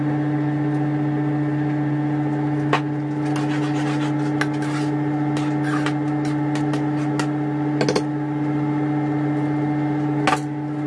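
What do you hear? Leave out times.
Scattered clinks and knocks of a spoon and dropped ingredients against a stone-coated cooking pot as vegetables are added to a stew and stirred, about a dozen sharp strikes spread through, over a steady hum.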